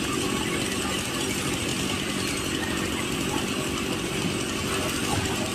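Band sawmill running steadily, a fast, even mechanical rattle that holds without change.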